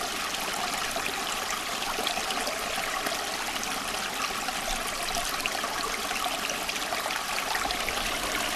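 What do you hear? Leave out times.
Small pump-fed tabletop cascade fountain running: water spilling from spouts down stepped tiers into shallow pools, a steady trickling splash with small drips throughout.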